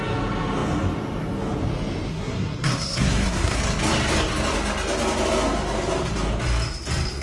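Action-movie vehicle chase soundtrack played back through home theater speakers and subwoofers: engines and road noise with heavy deep bass. The sound thickens abruptly about three seconds in.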